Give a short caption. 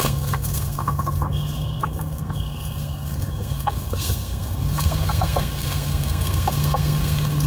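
Pet roosters clucking.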